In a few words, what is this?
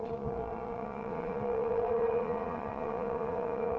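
motorcycle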